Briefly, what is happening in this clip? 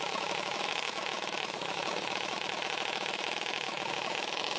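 Small minibike engine running.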